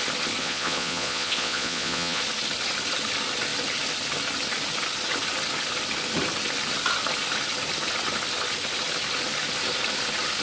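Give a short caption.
A whole tilapia frying in a pan of hot oil: a steady sizzle, with a few faint pops.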